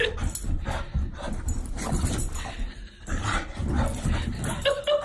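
Dog barking and yipping in short excited bursts while scuffling and pawing at a cushioned dog bed.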